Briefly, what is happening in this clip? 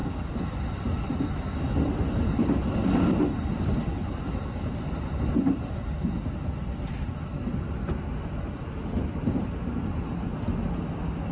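JR Tokaido Main Line local electric train running along the line, with steady wheel and rail noise and a few brief louder knocks.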